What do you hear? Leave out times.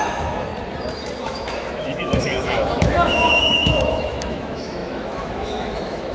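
A volleyball rally on a hardwood gym court: players' voices calling and shouting, with several sharp smacks of the ball being struck.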